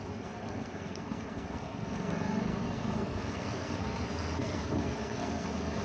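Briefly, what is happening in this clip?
Oil and chopped vegetables sizzling steadily in a small black wok over a high gas flame, with the burner's low rush underneath.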